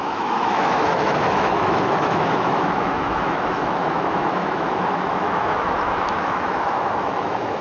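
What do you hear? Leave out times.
Road vehicle noise on a street.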